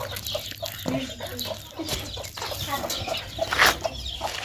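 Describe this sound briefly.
Domestic hens clucking in short, irregular calls.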